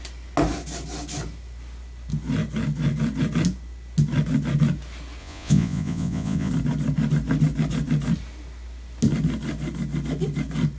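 Hand ink brayer rolled back and forth over an inked woodcut relief block, a rubbing, faintly crackling sound as the roller spreads the ink. It comes in about five passes of one to three seconds, most of them starting with a sharp knock as the roller comes down on the block.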